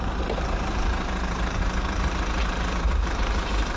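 An engine idling steadily with a low rumble. A sharp plastic click about half a second in, as a toy is set down in a plastic toy dump truck's bed.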